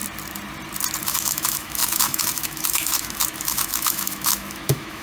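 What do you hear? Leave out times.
X-Man Tornado v2 speedcube being turned fast, its plastic layers clicking and clacking in quick irregular runs.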